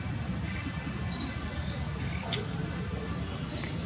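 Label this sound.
bird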